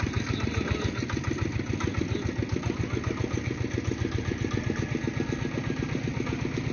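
An engine idling steadily, with a rapid, even low beat.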